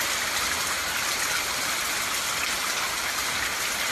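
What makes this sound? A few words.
rain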